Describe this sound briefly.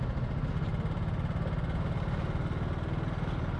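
Small motorbike engine idling steadily, with a low, even, fast pulsing hum.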